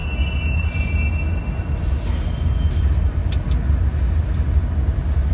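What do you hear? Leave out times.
Diesel locomotives idling in a rail yard: a steady low rumble.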